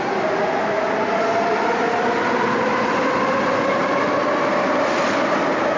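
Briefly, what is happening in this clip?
MTR Tung Chung line A-Train electric multiple unit pulling out and accelerating.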